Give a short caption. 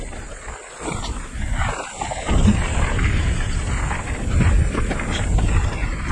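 Wind buffeting the microphone over the rumble and crunch of tyres rolling along a dirt and gravel track, surging and easing unevenly.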